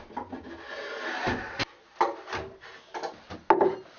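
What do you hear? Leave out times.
Carpentry and fitting-out work on wood: boards knocked, rubbed and scraped into place.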